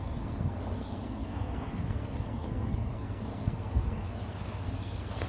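Steady low outdoor background noise with a few faint soft knocks, and a bird's short high chirp about one and a half seconds in.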